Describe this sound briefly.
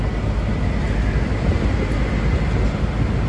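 Scania truck's diesel engine running steadily under a heavy load of about 55 tonnes, heard inside the cab together with tyre and road noise.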